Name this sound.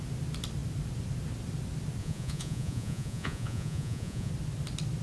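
computer mouse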